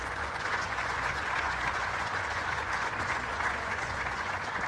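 Audience applauding: a steady mass of many hands clapping, welcoming a speaker to the podium.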